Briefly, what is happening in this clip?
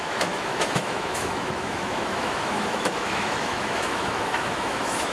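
Assembly-plant floor noise: a steady mechanical din with scattered light clicks and knocks.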